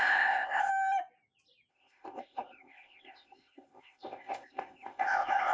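Rooster crowing twice: one crow ending on a held note about a second in, and a second crow starting about five seconds in, each a rough call that ends on a long held note.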